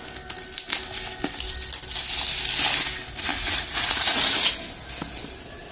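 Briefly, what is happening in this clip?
Plastic bubble wrap crinkling and rustling as it is pulled off a cigarette carton, with scattered sharp crackles.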